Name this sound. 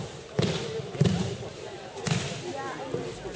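martial arts match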